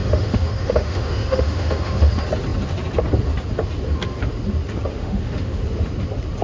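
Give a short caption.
Steady low rumble of a moving metro train, with scattered light clicks and knocks.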